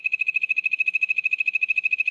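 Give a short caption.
Yellow-banded poison dart frog (Dendrobates leucomelas) calling.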